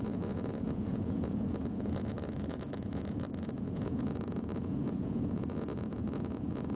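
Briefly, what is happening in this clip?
Airbus A330-300's jet engines heard from inside the cabin.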